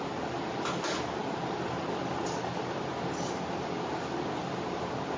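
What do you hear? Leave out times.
Large drum shop fan running with a steady whir, with a few sharp metallic clicks and knocks from hand work in the open engine bay.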